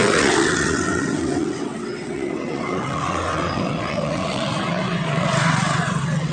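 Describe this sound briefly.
Street traffic.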